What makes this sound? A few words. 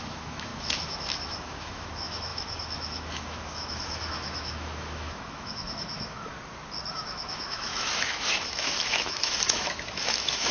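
insect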